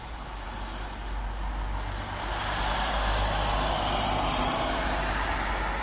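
A vehicle passing by: a rush of road noise that swells to a peak about three seconds in and then fades, over a steady low rumble.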